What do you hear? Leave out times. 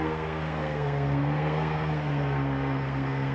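Mercury 25 jet outboard motor running hard as the tunnel boat climbs fast whitewater. Its pitch holds high but dips briefly and recovers several times.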